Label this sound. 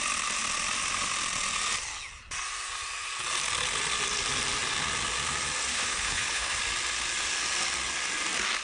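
pruning saw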